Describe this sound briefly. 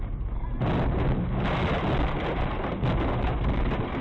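A car crashing off the road through bushes and small trees, heard from inside the car.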